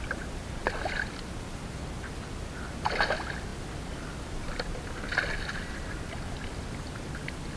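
Water splashing and sloshing beside a kayak as a landing net is dipped in the river, with a few short splashes about a second, three seconds and five seconds in over a steady low background.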